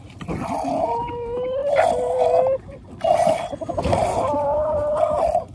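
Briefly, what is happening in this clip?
Sheep being hand-milked, milk squirting in short spurts into a glass jar.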